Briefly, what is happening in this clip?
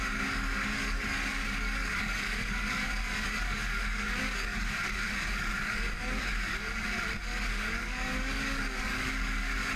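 Arctic Cat XF 8000 snowmobile's two-stroke twin, fitted with an aftermarket exhaust, running hard at speed. The engine note holds steady with small rises and dips in pitch.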